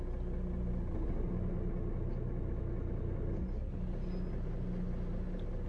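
Fishing boat's engine running steadily with a low hum while its propeller churns the water alongside.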